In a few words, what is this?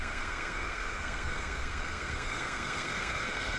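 rapids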